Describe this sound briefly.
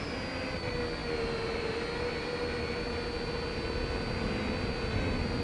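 Syma X5SC quadcopter's small electric motors and triple-blade propellers whining steadily in flight, heard close up through the drone's own camera microphone. The pitch wavers a little now and then as the throttle shifts.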